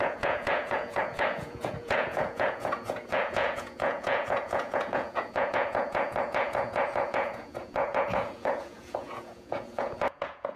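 Cleaver chopping and mincing garlic cloves on a cutting board in quick, even strokes, about five a second, with a few short pauses.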